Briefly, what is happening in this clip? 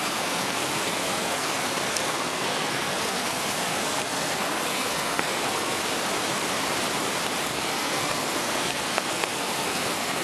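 A river swollen by two days of heavy rain rushing in spate, a steady, even wash of white water.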